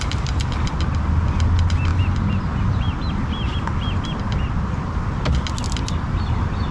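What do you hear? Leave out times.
Small birds chirping over and over against a steady low rumble.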